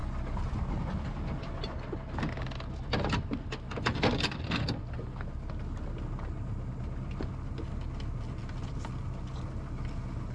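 Boat's outboard motor idling steadily, with a burst of clattering about two and a half seconds in that lasts a couple of seconds as the anchor and its chain are let go over the bow.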